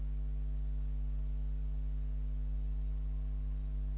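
Steady electrical mains hum in the recording: a low, unchanging buzz with its overtones over a faint hiss.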